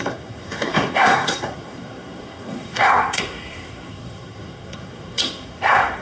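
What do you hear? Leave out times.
A dog barking: a handful of short barks, some in quick pairs.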